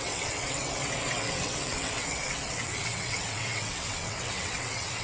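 Car wash low-pressure tyre-cleaner wand spraying foamy pre-soak onto an alloy wheel: a steady hiss of spray, with a steady low hum that grows stronger about halfway through.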